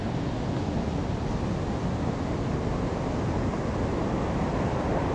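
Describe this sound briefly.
Fast-flowing mountain river.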